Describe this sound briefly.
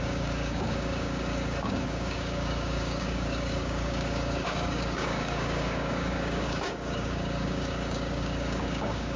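DR log splitter's small gas engine running steadily while hardwood rounds are split.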